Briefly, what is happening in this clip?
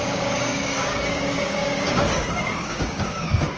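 Electric motors and gearboxes of children's battery ride-on toys, a quad bike and a ride-on car, whining steadily as they drive across a wooden floor. The pitch rises and falls now and then as they speed up and slow down, with a few knocks.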